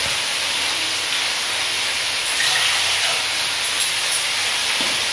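Steady sizzling hiss of curry frying in a steel wok on a gas stove.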